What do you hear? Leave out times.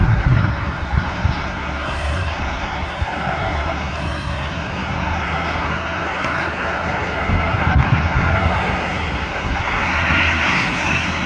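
A steady low mechanical hum with a few held low tones under a broad outdoor background hiss.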